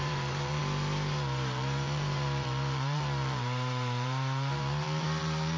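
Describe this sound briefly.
Two-stroke Partner 405 chainsaw idling.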